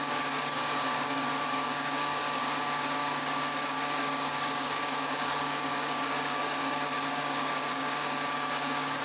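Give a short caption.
Vacuum pump running steadily, a constant hum with several fixed whining tones, holding vacuum on the bagged layup while resin is drawn in during vacuum infusion.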